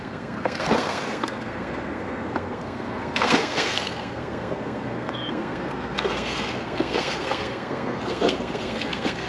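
A large drum on the line, thrashing and splashing at the water's surface, heard as several sharp splashes (the loudest about three and a half seconds in) over a steady wash of wind and water noise.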